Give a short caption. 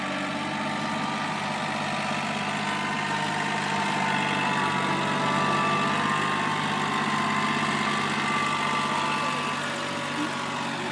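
John Deere 4210 compact tractor's three-cylinder diesel engine running steadily under load while pulling a spring-tooth cultivator through the soil.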